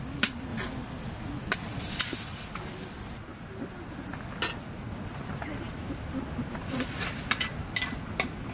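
Metal spoons clinking and scraping on ceramic plates while people eat, in scattered light sharp clicks. Near the end there is a soft rustle of flatbread being torn.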